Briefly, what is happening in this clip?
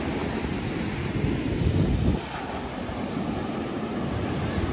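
Wind buffeting the microphone in uneven gusts, over the wash of ocean surf breaking on a beach.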